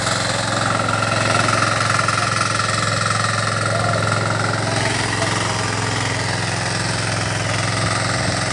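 Farm tractor's engine running steadily while tilling the field. A higher steady tone sits over it from about a half to four and a half seconds in.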